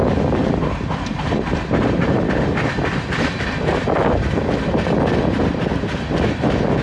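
Freight train's covered hopper cars rolling past on the rails in a continuous rumble, with repeated clacks of steel wheels over the rail joints.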